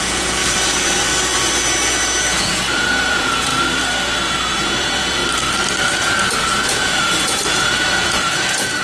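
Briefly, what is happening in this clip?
Rostock Mini delta 3D printer's stepper motors whining as it prints.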